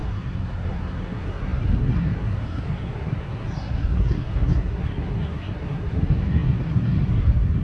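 Outdoor park ambience: a steady low rumble, with a few short falling bird chirps about three and a half seconds in and fainter ones later.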